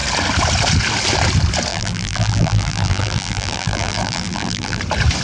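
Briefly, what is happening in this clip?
Rottweilers splashing and wading in a shallow muddy puddle: irregular sloshing and splashing of water as they paw and move through it, with a few louder splashes.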